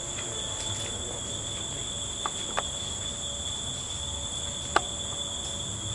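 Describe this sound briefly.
Steady chorus of night insects, a continuous high-pitched buzz, with a few sharp clicks.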